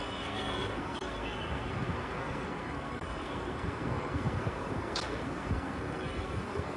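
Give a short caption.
Steady city street traffic noise.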